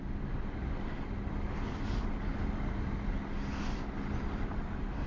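Triumph Tiger 800 motorcycle's three-cylinder engine running at a steady pace with a constant hum, heard from the rider's camera together with a dense rush of wind and road noise as it rides onto an unsealed stretch.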